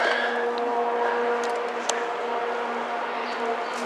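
A steady, even machine hum with a constant whine-like pitch and no change in speed, with a couple of faint clicks about two seconds in.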